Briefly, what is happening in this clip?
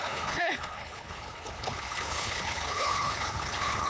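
Heavy side-loader truck reversing on a steep dirt slope. Its diesel engine runs low and steady throughout.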